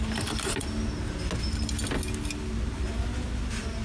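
Small hard-plastic LED crystal-tree ornaments clicking and clinking against each other as one is lifted out of a cardboard display box, a cluster of light clicks in the first second and a few single ones later, over a faint steady hum.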